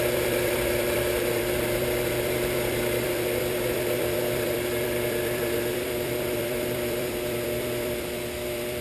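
A Shopsmith 10ER running steadily in high range, driven by a Leeson 3/4 HP DC motor through the belt and freshly trued pulleys. It gives a steady hum with a few constant tones and runs smoothly. The sound eases slightly near the end.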